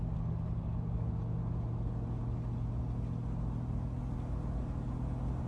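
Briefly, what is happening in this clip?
Mk3 Toyota Supra's turbocharged JZ straight-six droning steadily, heard from inside the cabin while cruising at a near-constant engine speed.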